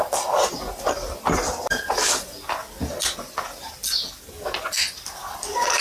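Close-miked eating sounds: fingers mixing basmati rice with chicken curry on a plate, and a mouth chewing with small wet clicks. The sounds come as irregular short clicks, with a fuller stretch near the end as a handful goes into the mouth.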